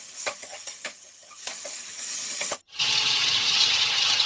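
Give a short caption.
Chopped onion and tomato sizzling as they fry in oil in a metal wok, with a spatula stirring and scraping the pan in clicks and scrapes.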